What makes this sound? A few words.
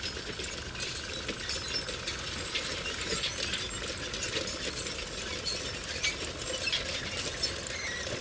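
computer mouse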